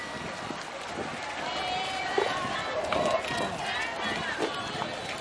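Footsteps of a group walking on a walkway, with indistinct voices of people nearby talking.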